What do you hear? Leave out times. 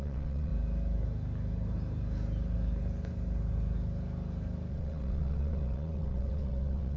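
Steady low rumble with a constant motor-like hum, of the kind made by distant engines or road traffic.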